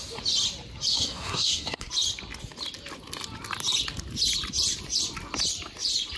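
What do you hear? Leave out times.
Small birds chirping rapidly and continually, with now and then a sharp crunching click as a husky bites and chews a dried beef chew strip.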